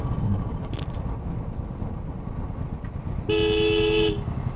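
A vehicle horn sounds once for just under a second, about three and a half seconds in, with two pitches at once. Underneath, the low steady running of a Royal Enfield Bullet's single-cylinder engine rolls slowly in traffic.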